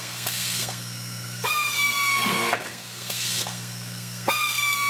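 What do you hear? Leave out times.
Electric screwdriver of an automatic screwfeeder driving hinge screws.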